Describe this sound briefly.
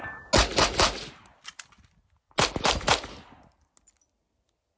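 Gunshots fired in two quick strings.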